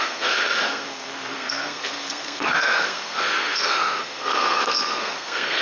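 A person breathing and sniffing close to the microphone: about five soft breaths spread a second or so apart.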